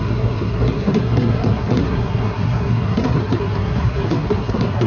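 Kitchen shears snipping open the skins of baked potatoes: a scattering of short clicks and snips over a steady low hum.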